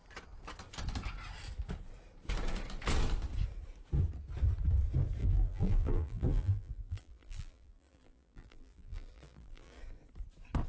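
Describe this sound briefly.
Footsteps and handling noise from a handheld camera being carried: rubbing and scattered knocks and clicks.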